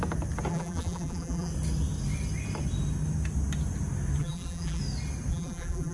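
Steady low background hum, with a few faint clicks and taps in the first second as the bulb's plastic base and glass tubes are handled.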